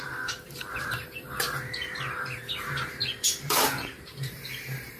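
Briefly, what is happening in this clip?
Crows cawing over and over.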